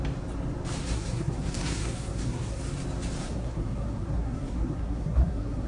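Soft scraping and rubbing as a loaf of handmade soap is pushed and slid by hand along the plastic bed of a soap-loaf cutter, over a steady low room hum; one dull low thump near the end.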